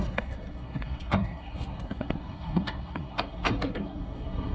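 A run of sharp clicks and light knocks at uneven spacing, from hands working around an open van engine bay, over a steady low rumble.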